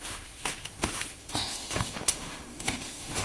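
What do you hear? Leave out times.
Hand moving sauced potato and vegetable pieces around in a metal baking tray: faint, irregular clicks and taps of the pieces against each other and the tray.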